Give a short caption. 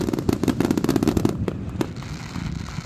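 Fireworks finale barrage: a dense, rapid, continuous volley of bangs and crackle from many aerial shells and cakes firing and bursting at once.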